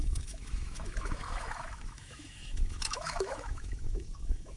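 A hooked redfish (red drum) thrashing and splashing at the surface beside a boat, with choppy water sloshing against the hull. A couple of sharp splashes come a little past the middle.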